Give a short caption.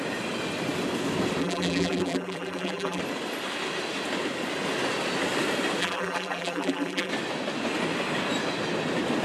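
A train's railroad cars rolling steadily past, wheels clacking over rail joints.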